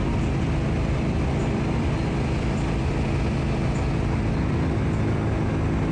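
Coach bus at highway speed, about 129 km/h, heard from inside the driver's cab: a steady low engine drone under loud rushing road and wind noise. Near the end the sound cuts out completely for a split second.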